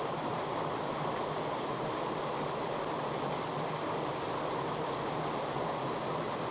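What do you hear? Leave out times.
Mountain stream pouring over rocks in small waterfalls.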